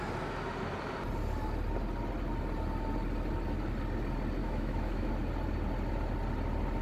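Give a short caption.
Cat 140M motor grader's diesel engine running steadily while the freshly rebuilt steering is worked, with a thin steady whine above the engine that wavers a little in pitch.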